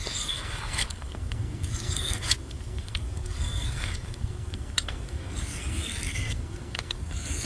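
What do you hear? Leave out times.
A knife blade drawn across a handheld sharpening stone.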